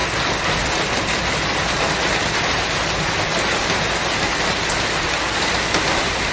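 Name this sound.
rain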